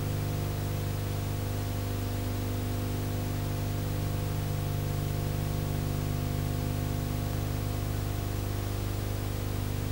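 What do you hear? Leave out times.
Steady electrical hum with a constant hiss and no other sound: the empty sound track of a silent home-movie film transferred to video.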